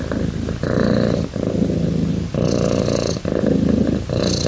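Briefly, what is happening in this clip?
Domestic cat purring in steady breath-by-breath cycles.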